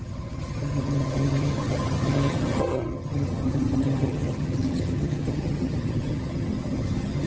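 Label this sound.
freight train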